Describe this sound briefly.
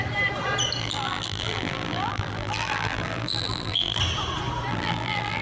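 Players' voices calling and chattering across a reverberant gymnasium during volleyball play, with scattered thuds of a volleyball being hit and bounced on the hardwood floor.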